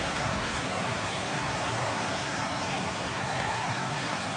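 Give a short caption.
Steady outdoor ambient noise: an even hiss like distant traffic.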